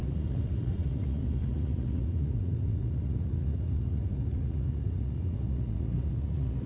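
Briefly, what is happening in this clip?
Cabin drone of a turboprop airliner in flight: the steady rumble of its engines and propellers heard from a window seat.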